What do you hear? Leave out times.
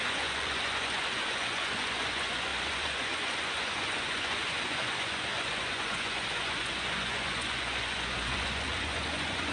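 Heavy rain falling steadily, with a Mitsubishi Fuso truck's diesel engine pulling uphill on the rain-slick road.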